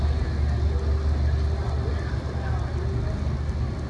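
Open-air crowd ambience: a steady low rumble with faint distant voices.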